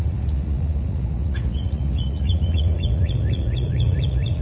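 Outdoor insect chorus, a steady high-pitched drone, with a bird calling from about one and a half seconds in: a series of short down-slurred notes repeated faster and faster. A short rustle sounds near the start.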